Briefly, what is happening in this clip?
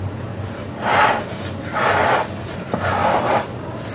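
A cricket trills steadily in the background, a fast pulsing high-pitched note.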